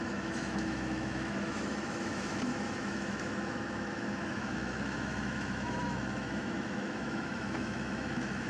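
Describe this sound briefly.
Komatsu mini excavator's diesel engine running steadily as the machine digs a trench.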